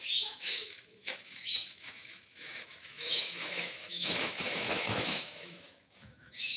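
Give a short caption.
Thin plastic bag rustling and crinkling in short, irregular bursts as peeled apple pieces are handled and dropped into it.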